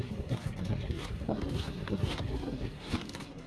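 Wind buffeting and handling noise on a handheld camera's microphone: a dense, loud rumble with many scuffs and rustles as the camera is moved about.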